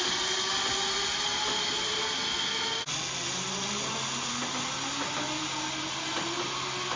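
Zipline trolley pulleys running along the steel cable: a steady whirring hiss with a whine that rises slowly in pitch as the rider gathers speed. A little before halfway it breaks off suddenly and starts again lower, rising once more.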